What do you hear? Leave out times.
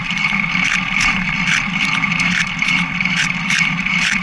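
Single-speed bicycle being ridden, picked up through a camera mounted on its top tube.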